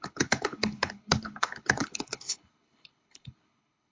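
Typing on a computer keyboard: a quick run of keystrokes for about two and a half seconds, then a few scattered clicks.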